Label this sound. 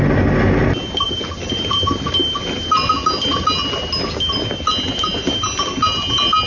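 goat bell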